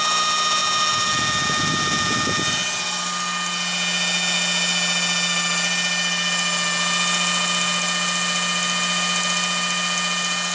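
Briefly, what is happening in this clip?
Electric drill spinning a homemade generator made from a fan motor, under the load of a 55-watt lamp: a steady whine with many tones.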